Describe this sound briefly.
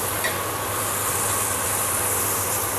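Chopped onion, celery and garlic with ground spices frying in oil in a stainless steel pot, a steady sizzle, while a spatula stirs them.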